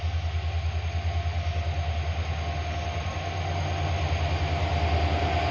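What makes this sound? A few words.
train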